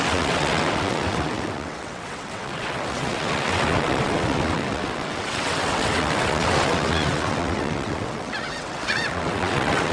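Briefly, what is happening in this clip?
Sea waves washing ashore.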